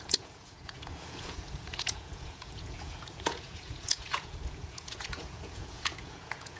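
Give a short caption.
Water lapping and sloshing against a kayak's hull, with scattered sharp clicks and knocks and a low rumble throughout.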